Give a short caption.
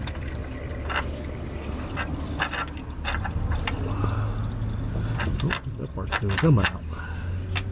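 Scattered light clicks and taps of metal transmission parts being handled and worked by gloved hands, over a steady low hum.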